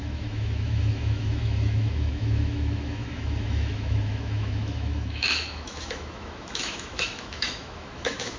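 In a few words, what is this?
utensils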